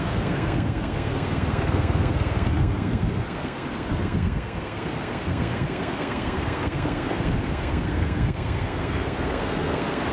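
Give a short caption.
Floodwater rushing steadily across a road and through shallow flooded grass, with splashing as a bamboo plunge-basket fish trap is worked through the current.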